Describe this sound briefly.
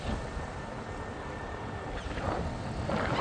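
Riding in a three-wheeled auto-rickshaw on an open road: steady engine and road noise with wind rushing past.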